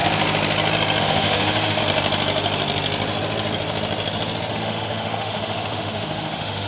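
Loaded Isuzu ELF dump truck's diesel engine running under load as the truck drives off, a steady clattering drone that slowly grows quieter as it moves away.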